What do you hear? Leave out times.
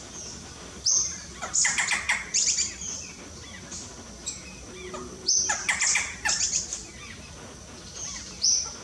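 Barred forest-falcon calling.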